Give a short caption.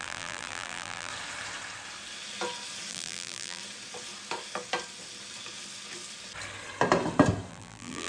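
Chicken pieces sizzling in hot oil in a nonstick wok, with a spatula scraping and clicking against the pan now and then.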